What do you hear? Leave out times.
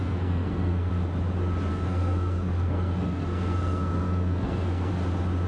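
A motor boat's engine running steadily under way: a loud, deep, even drone with a faint steady whine above it, and wash from the wake and wind mixed in.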